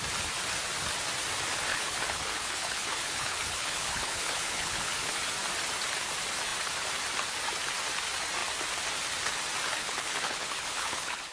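Steady rain falling on forest trees, an even hiss that begins just after the start and cuts off suddenly near the end.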